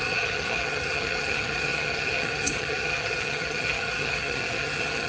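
A machine hums steadily with a constant high whine over it. Two faint clicks, about halfway and near the end, come as the compressor's wiring connectors are handled.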